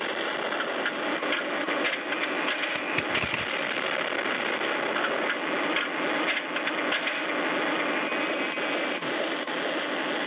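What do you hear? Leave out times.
1:16 radio-controlled Tiger I model tank driving, heard from a camera on the tank itself: steady mechanical running noise of its drive and tracks, with a few sharp knocks.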